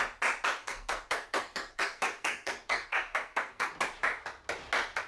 Sound effects > Human sounds and actions
Applause walking around room 1
AV2, person, indoor, XY, Tascam, Applause, Rode, individual, Solo-crowd, Applauding, NT5, solo, FR-AV2, clap, Applaud, clapping